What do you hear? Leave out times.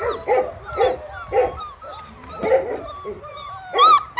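Month-old Dalmatian puppies whining and yelping.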